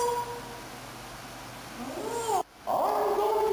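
A high-pitched voice in drawn-out calls that rise and fall in pitch, starting a little past halfway through, after a held note fades out at the very start; a brief cut in the sound comes just before the calls take off.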